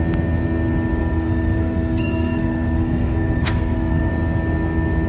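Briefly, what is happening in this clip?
Airbus A321 cabin noise in the climb after takeoff.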